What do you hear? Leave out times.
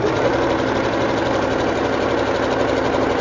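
Electric sewing machine stitching a seam through two pieces of fabric.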